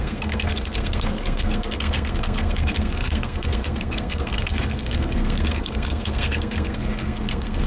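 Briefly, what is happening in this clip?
Continuous quiet typing on a mechanical keyboard with Haimu Heartbeat silent linear switches in a top-mounted polycarbonate plate with no foam, under PBT keycaps.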